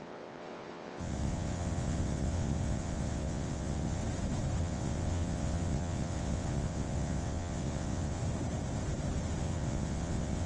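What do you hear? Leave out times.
Whitewater rushing through river rapids below a mill weir, a steady roar of water.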